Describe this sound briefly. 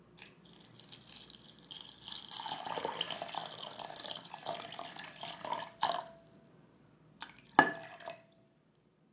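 Kitchen preparation sounds: two runs of quick small clicks and taps of hard pieces.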